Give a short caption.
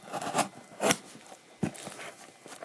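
Cardboard shipping box being torn and pried open by hand: irregular tearing, scraping and crinkling, with scattered sharp snaps.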